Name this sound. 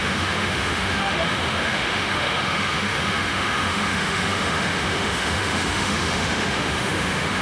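freight train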